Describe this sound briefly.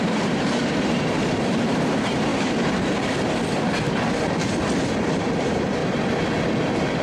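Empty coal hopper cars of a freight train rolling past, a steady loud rumble and clatter of steel wheels on the rails.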